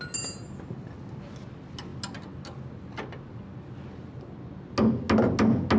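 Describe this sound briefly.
Hammer tapping on a 1957 Chevy's steering linkage, striking the ball-stud joint of a new center link to seat it while its nut is tightened ("tap and tighten"), because the ball stud spins with the nut.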